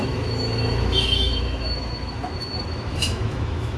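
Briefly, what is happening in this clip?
A steady low rumble with a knife clinking now and then against bowls and jars while bread is spread.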